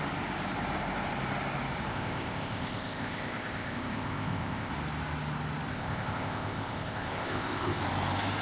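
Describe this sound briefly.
A string of road vehicles driving past one after another, their engines running as they pull away.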